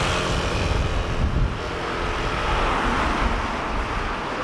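A vehicle passing close by: a rushing sound with a faint steady hum that sets in suddenly and fades away toward the end, over low wind rumble on the microphone.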